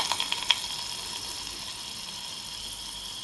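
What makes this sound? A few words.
liquid nitrogen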